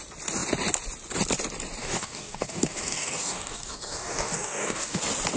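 Irregular soft knocks and crunches of people moving about on snow and tossing chunks of stale bread, with a little crinkling.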